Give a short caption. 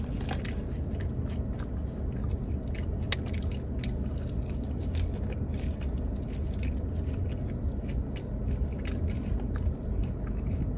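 Close-up eating of crispy fries with a fork from a plastic takeout container: crunching and chewing, with the fork clicking and scraping on the plastic.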